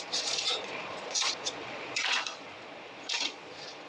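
Chef's knife slicing through pandan leaves and knocking on a plastic cutting board: a few sharp chops at uneven intervals, with lighter taps between.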